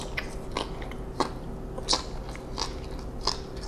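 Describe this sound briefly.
Close-miked chewing and biting of steak and asparagus: a run of irregular wet mouth clicks and crunches over a faint steady hum.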